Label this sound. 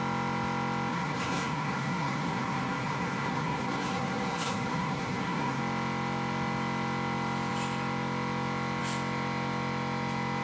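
spray gun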